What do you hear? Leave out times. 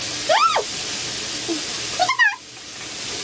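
Pork neck sizzling on a grill in a steady hiss, while a dog whines in about six short high whimpers that rise and fall in pitch.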